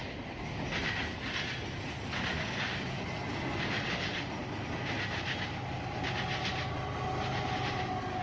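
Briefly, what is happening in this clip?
Freight cars of a CSX mixed freight train rolling past: steady rumble of steel wheels on rail with runs of rhythmic clickety-clack as the trucks cross rail joints.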